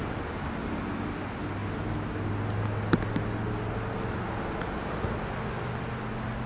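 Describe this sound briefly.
Steady city traffic noise from an expressway below, cars and trucks running on rain-wet road.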